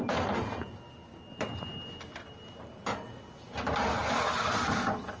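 Clanks and knocks of an oven being loaded: a sharp clank at the start, two lighter knocks, then a scraping slide lasting about a second, as of a roasting pan going onto the oven rack.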